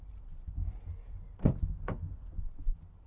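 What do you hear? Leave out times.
Two sharp knocks.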